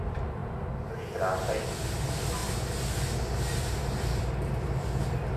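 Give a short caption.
Keikyu electric train accelerating.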